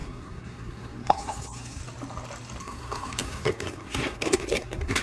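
Water poured from a plastic bottle into a small plastic cup. The trickle starts about a second in, and its pitch rises for about two seconds as the cup fills. It is followed by light clicks and crinkles of plastic being handled.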